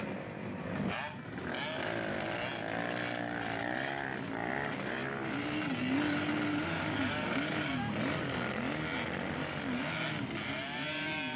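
Dirt bike engines revving, one revved up and down over and over, typical of a bike bogged in deep mud with its rider working the throttle while it is pushed. Near the end another engine climbs in pitch.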